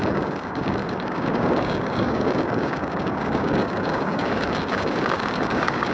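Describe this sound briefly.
Steady rush of wind on the microphone mixed with passing road traffic, heard from a moving e-bike.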